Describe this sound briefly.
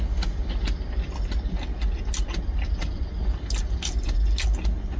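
Close-up eating sounds: chewing and lip smacks.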